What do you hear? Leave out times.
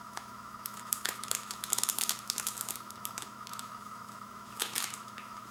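Plastic packaging crinkling and rustling in irregular short bursts as the peeled-back lid film of an instant yakisoba tray is handled and a foil sauce packet is picked up and opened, over a steady faint hum.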